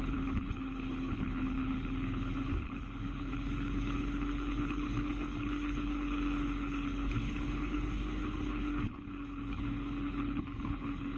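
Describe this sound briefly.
A vehicle's engine droning steadily at cruising speed over wind and road noise, its pitch wavering slightly.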